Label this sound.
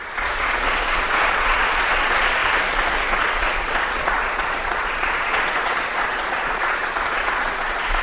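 audience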